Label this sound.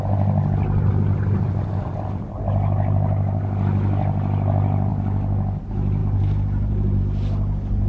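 boat engine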